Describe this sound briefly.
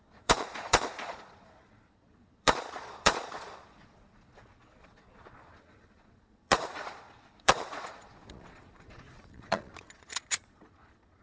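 Semi-automatic pistol fired in three pairs of shots, each with a short echo off the range.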